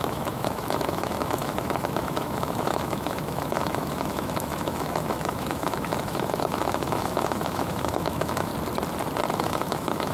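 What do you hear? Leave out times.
Steady rain falling, a dense patter of drops with individual close drops ticking now and then.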